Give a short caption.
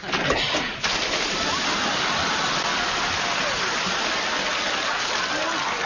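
Water spraying hard from a hose onto a person.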